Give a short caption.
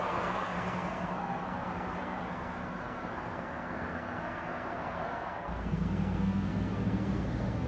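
Road traffic.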